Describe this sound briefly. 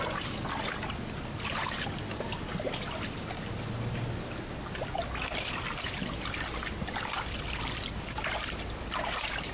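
Rottweiler pawing and stepping in the water of a small inflatable paddling pool: irregular splashes and sloshes.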